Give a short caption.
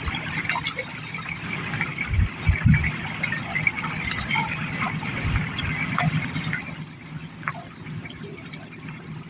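Insects shrilling steadily at a high pitch.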